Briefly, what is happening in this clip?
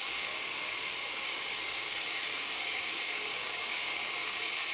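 Large horizontal band sawmill running, its blade cutting through a huge log with a steady high-pitched hiss.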